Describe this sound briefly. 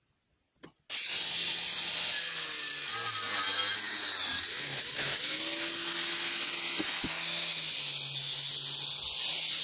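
Craft-Tec angle grinder cutting through a rusty steel tube with a cut-off disc.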